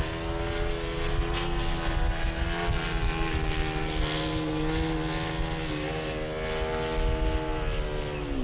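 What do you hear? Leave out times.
Radio-controlled aerobatic model airplane flying, its engine and propeller making a steady drone whose pitch slowly rises and falls.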